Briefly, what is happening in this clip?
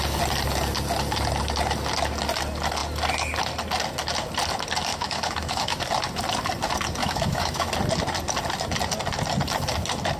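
Many horses' hooves clip-clopping in a dense, irregular rhythm on the paved road as a trotting horse and horse-drawn carriages pass.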